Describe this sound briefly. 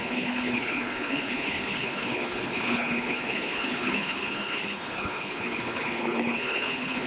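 Upright vacuum cleaner running continuously while it is pushed back and forth over carpet, a steady motor noise with a high, slightly wavering whine.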